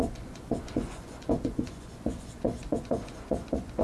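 Dry-erase marker writing on a whiteboard: a quick run of short, irregular strokes as letters and numbers are drawn.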